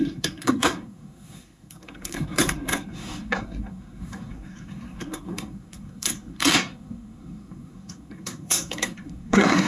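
Sharp mechanical clicks and clunks of a V-M 1288 four-speed mono record changer as its tonearm is set and the mechanism cycles, the 45 dropping from the spindle, under a steady low hum. Near the end the stylus sets down and the record starts playing.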